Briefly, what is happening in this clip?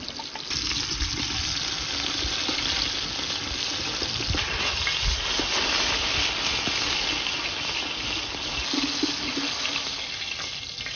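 Beef tenderloin searing in hot oil in a large pan.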